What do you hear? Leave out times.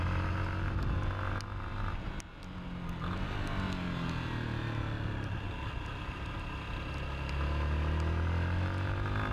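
Yamaha XTZ 250 Lander's single-cylinder four-stroke engine under way, its pitch rising and falling again and again as the throttle is opened and closed.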